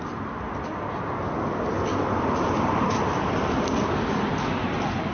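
A motor vehicle passing on a nearby road: a rushing noise that swells to its loudest about three seconds in, then eases off.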